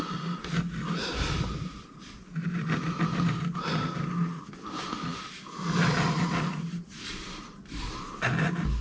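A plastic Rubik's cube being handled and set on its plastic stand, with light clicks, taps and rubbing. An on-off low hum runs underneath.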